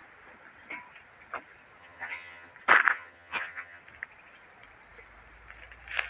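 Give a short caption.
Footsteps on a sandy dirt path, irregular steps, over a steady high-pitched chorus of insects.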